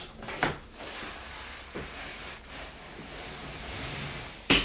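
The pull-out bed section of an IKEA FRIHETEN sofa bed is worked back under the seat, with fabric rustling. Its fittings knock about half a second in and give a sharper click near the end as they seat in their slots.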